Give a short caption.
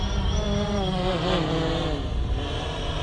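A drone's propellers buzzing.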